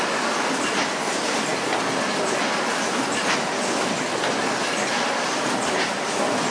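Steady mechanical clatter of a running automatic production line for 18-litre square tinplate cans, a dense even din with irregular sharp clacks.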